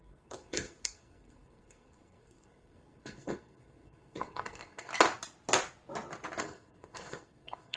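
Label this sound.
plastic containers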